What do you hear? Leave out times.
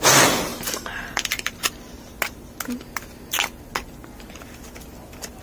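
Metal spoon packing snow into a plastic ice-pop mould.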